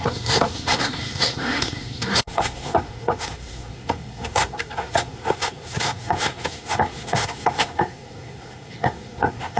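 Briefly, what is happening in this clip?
Chopping with a blade on a wooden board.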